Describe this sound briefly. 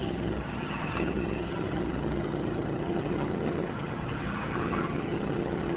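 Junior kart's engine, heard from on board, running hard down the straights.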